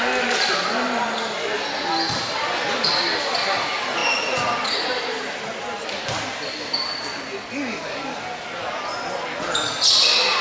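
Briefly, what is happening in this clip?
Basketball game sound in a large echoing gym: crowd voices and shouts, a basketball bouncing on the hardwood, and many short sneaker squeaks.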